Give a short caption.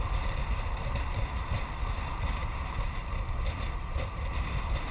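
Motorcycle engine running steadily on the move, a continuous low rumble with no breaks.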